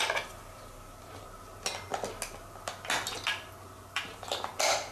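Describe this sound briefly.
Hands handling a small boxed object and its parts: scattered light clicks, taps and rustles.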